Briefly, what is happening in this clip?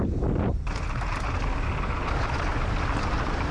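Wind rushing over a GoPro's microphone as a mountain bike runs down a trail at speed, the tyres and bike rattling over the ground, with a few sharp knocks from bumps.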